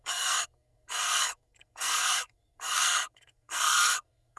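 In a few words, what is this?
owl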